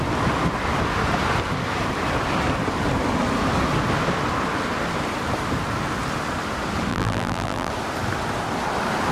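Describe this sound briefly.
Steady rushing of fast-flowing floodwater in the swollen Fitzroy River, mixed with wind buffeting the microphone, rising and falling gently.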